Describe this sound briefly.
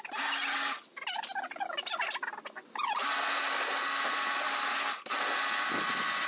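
Kärcher pressure washer running, its motor and pump giving a steady hum under the hiss of the high-pressure water jet blasting dirt off concrete and a rubber doormat. The sound breaks off a few times.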